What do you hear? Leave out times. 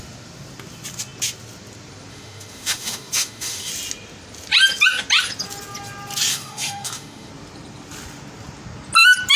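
Two-month-old Kuchi (Afghan shepherd) puppy giving high-pitched yips and barks.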